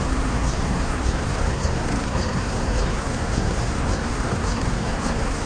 Au bord de la route du Nant Fourchu dans un pré près du Chéran. criquets mélodieux quelques oiseaux .
France métropolitaine, France, 30 June, 17:30